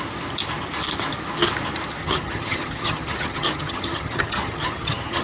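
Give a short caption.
Close-up eating sounds of rice and curry eaten by hand: irregular wet smacks and clicks of chewing and lips, with soft rustle of fingers mixing rice on the plate.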